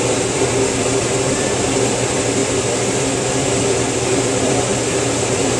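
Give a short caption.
Steady hum of a running kitchen appliance fan, even throughout.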